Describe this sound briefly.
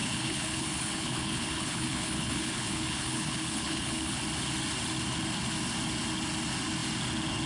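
Claas Dominator 88 SL Maxi combine harvester running steadily under load while threshing rye: a constant engine drone with a steady whine from the machinery above it.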